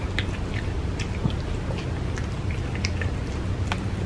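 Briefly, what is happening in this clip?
Three cats eating wet food off paper plates: faint, irregular wet smacking and licking clicks.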